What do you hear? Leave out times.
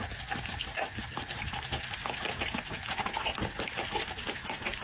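A dog licking and chomping at a frosted cupcake held out on a fork.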